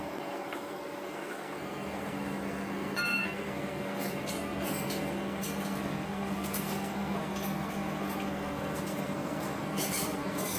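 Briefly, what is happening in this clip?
Hand tools clinking and tapping on metal parts of a backhoe loader's axle in scattered clusters of sharp clicks, over a steady mechanical hum.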